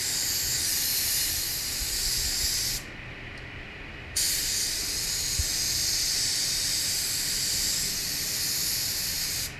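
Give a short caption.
Gravity-feed spray gun spraying paint, a steady high hiss of compressed air and atomised paint.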